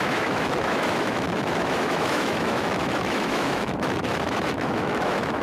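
Strong bora wind, around 30 knots gusting to 35, buffeting the microphone: a loud, steady rush of noise, with surf breaking on the shore beneath it.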